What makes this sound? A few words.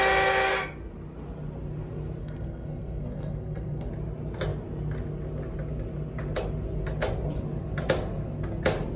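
elevator buzzer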